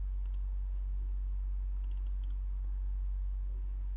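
A steady low hum on the recording, with a few faint computer mouse clicks about half a second in and around two seconds in.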